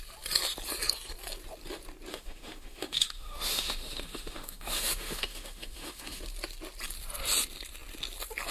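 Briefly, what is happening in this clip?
Crunching and chewing of crispy fried chicken coating, with repeated bites and meat being pulled apart, in many irregular crackly strikes.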